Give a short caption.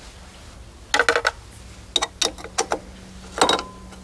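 Socket ratchet clicking in short, uneven runs as the bolts holding the old regulator rectifier to the motorcycle frame are undone.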